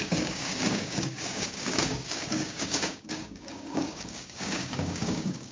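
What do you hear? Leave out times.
Clear plastic film crinkling and rustling as it is peeled and pulled off an electric tandoor's metal body.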